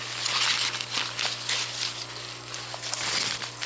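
Crumpled newspaper packing rustling and crackling as it is handled in a cardboard shipping box.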